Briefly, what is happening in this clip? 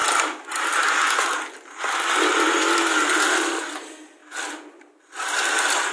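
Toy excavator's small electric gear motors whirring in start-stop bursts as the boom and bucket move.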